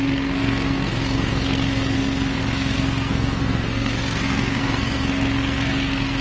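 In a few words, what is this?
leaf blower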